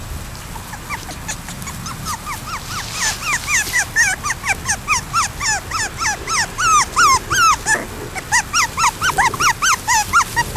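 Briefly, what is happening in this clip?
Five-week-old puppies yipping and whining.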